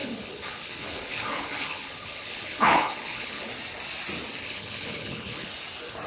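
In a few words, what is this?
dog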